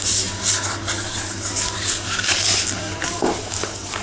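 A book and its packaging being handled: irregular soft rustles, with a sharp click about three and a half seconds in, over a steady low hum.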